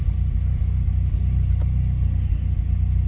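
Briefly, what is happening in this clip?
Chevrolet Cobalt SS engine idling, heard from inside the cabin as a steady low hum.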